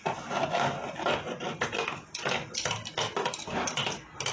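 Pressure cooker lid being twisted shut on the pot, metal clicking and scraping against the rim in a string of short, irregular knocks.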